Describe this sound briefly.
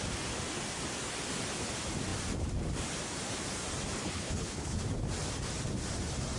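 Loud, steady rushing roar of a waterfall.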